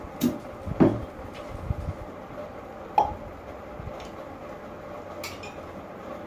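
Cutlery clinking against a bowl and plates: a few separate clinks, the sharpest about a second in and about three seconds in.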